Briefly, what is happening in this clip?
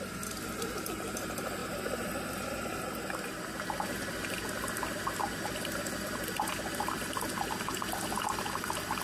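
Single-serve brewing machine dispensing hot water into a cup.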